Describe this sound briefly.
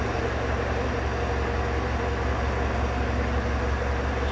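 JCB rough-terrain forklift's diesel engine running steadily as the truck moves slowly with a steel staircase held on its forks.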